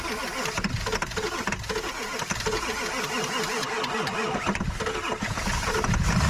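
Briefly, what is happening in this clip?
Ford 7.3-litre V8 diesel engine cranking over on the starter in the cold, with ether sprayed into the intake, and failing to catch.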